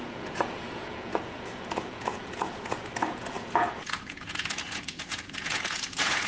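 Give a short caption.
Plastic food packaging crinkling and rustling, with small clinks and taps of kitchen handling.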